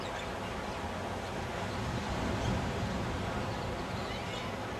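Beach ambience: a steady, even rush of small surf and wind, with a few faint high bird chirps about a third of a second in and again near the end.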